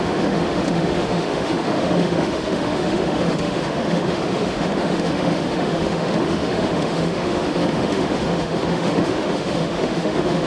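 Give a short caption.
Steady rain sound, an even hiss.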